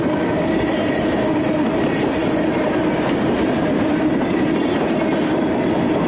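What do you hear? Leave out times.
Freight train of covered hopper cars rolling past close by. There is a loud, steady noise of steel wheels on the rails, with clicking over the rail joints and a steady ringing hum beneath it.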